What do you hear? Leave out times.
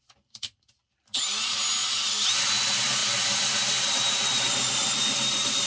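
Cordless brushless drill with a hole saw cutting a hole.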